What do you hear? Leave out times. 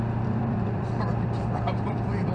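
Steady low drone of a Duramax LB7 6.6-litre V8 turbodiesel pickup cruising at highway speed, heard from inside the cab as engine and road noise together.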